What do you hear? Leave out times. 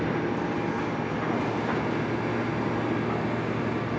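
Forging machine working a red-hot workpiece.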